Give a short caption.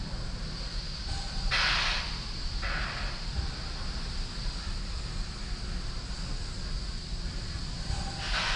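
Pad-side audio of a fuelled Falcon 9: short hisses of gas venting off the rocket during propellant loading.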